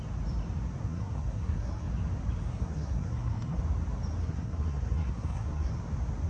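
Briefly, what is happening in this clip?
Outdoor woodland ambience: a steady low rumble.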